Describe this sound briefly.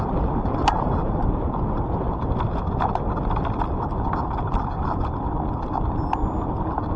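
Wind rumble and rattling on the microphone of an action camera moving fast over a dirt forest track, with scattered sharp clicks of the mount jolting.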